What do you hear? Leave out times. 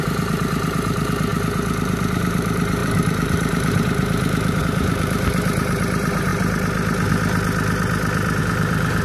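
Small Lister narrow-gauge diesel locomotive's engine running steadily as it hauls a rake of peat wagons, getting gradually louder as it draws nearer.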